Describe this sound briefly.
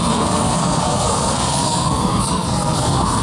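Propane roofing torch burning steadily with a rushing roar, its flame heating the underside of a roll of torch-down modified bitumen membrane as the roll is laid.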